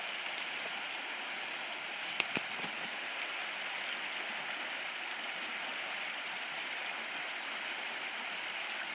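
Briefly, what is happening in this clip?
Shallow creek water running over stones, a steady rushing.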